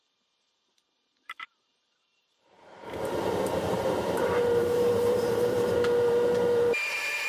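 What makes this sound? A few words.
bench buffer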